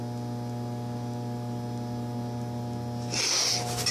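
Steady electrical mains hum with a stack of overtones, from a powered-up Huanyang HY04D023B variable frequency drive idling with no motor running, with a brief scuffing noise about three seconds in.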